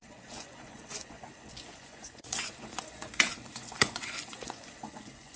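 Potato chunks simmering in tomato sauce in a pot, with a utensil stirring and clinking against the pot a few times, sharpest about three and a half and four seconds in.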